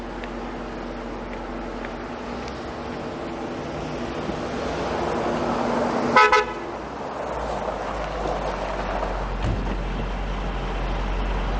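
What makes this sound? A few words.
car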